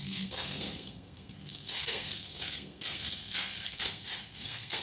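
Clear plastic gloves crinkling and leafy greens rustling as hands pick through and strip a bunch of herbs, in irregular scrunching strokes about every second.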